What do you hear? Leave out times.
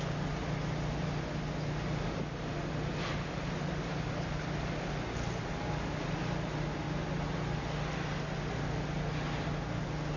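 A steady low engine hum from unloading machinery on the quay.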